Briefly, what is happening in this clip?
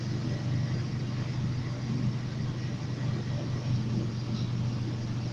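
Running noise of an MTR Tung Chung Line train at speed, heard from inside the carriage: a steady low hum over the rumble of the wheels on the rails.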